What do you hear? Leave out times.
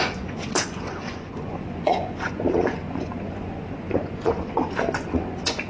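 Close-miked eating sounds: grapes being chewed, with many wet lip smacks and small clicks and occasional clinks of glasses and dishes.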